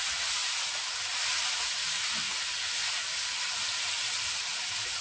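Snake gourd and potato pieces frying in hot oil in a wok, a steady sizzle.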